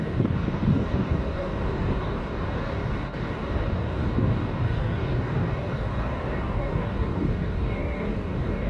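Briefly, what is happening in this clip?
Boeing 747-400F freighter taking off, its four jet engines at takeoff power.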